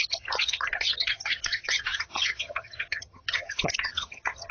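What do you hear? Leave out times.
Cat chewing raw beef slices close to the microphone.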